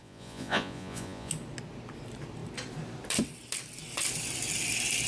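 Plastic fidget spinners being handled, with a few sharp clicks and taps. About four seconds in, a steady whir starts as a spinner is set spinning in the fingers.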